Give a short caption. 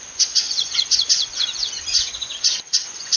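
Female chestnut-capped blackbird (Chrysomus ruficapillus) calling insistently.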